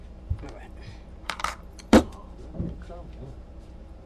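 Small hard objects clinking and jangling as they are handled, with one sharp, loud knock about two seconds in. A short murmur of a voice follows the knock.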